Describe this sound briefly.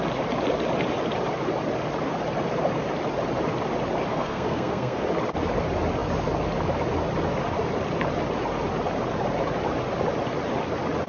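Shallow mountain creek running over rocks, a steady rushing of water.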